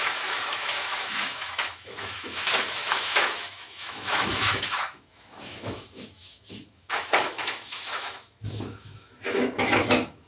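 A large sheet of pattern paper rustling and sliding across a tabletop as it is moved and smoothed flat by hand, in a series of noisy swishes. The longest comes at the start, and shorter ones follow through the rest.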